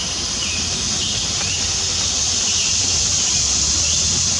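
Insects buzzing steadily in a high, even drone outdoors.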